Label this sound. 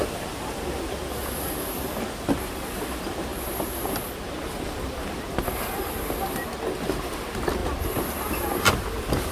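footsteps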